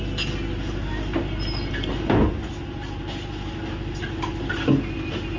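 Steady low drone of a ship's machinery heard through the mess room. A loud knock comes about two seconds in and a smaller one near the end, like a cupboard, lid or pot being knocked.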